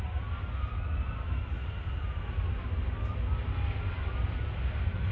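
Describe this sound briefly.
Several emergency vehicle sirens wailing at once, their tones rising and falling out of step with each other, over a steady low rumble.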